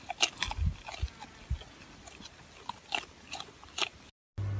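A pet chewing and crunching on something hard, with irregular crisp bites, several close together in the first second and a few more around three to four seconds in. It cuts off suddenly near the end and gives way to a steady low hum.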